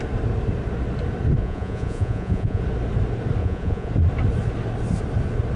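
Low, steady rumble inside the cabin of a hybrid Volvo V60 rolling slowly, with two short low thumps about one and a half seconds in and again a little past four seconds.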